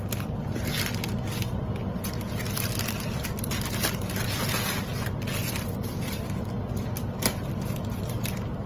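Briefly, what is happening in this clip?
Scissors snipping through a plastic mailer bag and parcel tape, with the plastic crinkling and rustling in quick, irregular strokes. Before that, light clicks and taps of pens being handled on a desk.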